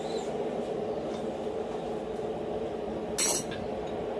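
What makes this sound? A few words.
hammer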